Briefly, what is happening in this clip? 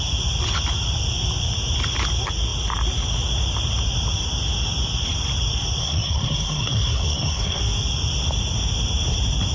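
Steady chorus of night insects, a continuous high trill at two pitches, over a low rumble.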